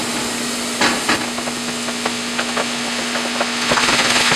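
Chopped purple cabbage sizzling in a pan of hot coconut oil with scallions, garlic and ginger, stirred and pushed around with a wooden spatula. The spatula makes scattered scrapes and taps against the pan, which bunch together near the end.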